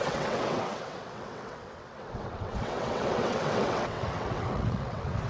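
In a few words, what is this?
waves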